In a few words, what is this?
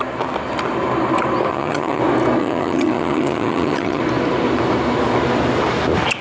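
vehicle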